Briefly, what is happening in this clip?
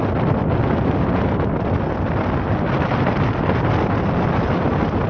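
Steady rush of wind buffeting the microphone on the deck of a moving ferry, with the ship's low running drone and sea noise beneath it.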